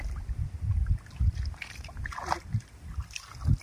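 Water sloshing and splashing, with irregular low thumps and scattered clicks, and a louder splash a little after halfway.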